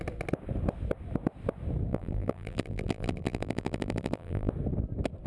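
Paintball markers firing fast strings of sharp shots, densest in the middle.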